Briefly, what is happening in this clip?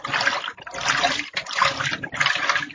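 Electrolux LTM15 15 kg top-load washing machine agitating a load of clothes at its maximum water level: water sloshing and churning in an even rhythm of surges as the agitator works the load.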